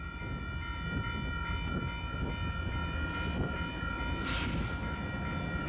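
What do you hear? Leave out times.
Freight train of diesel locomotives passing.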